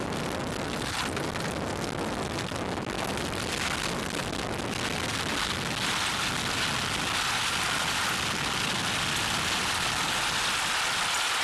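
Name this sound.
hiss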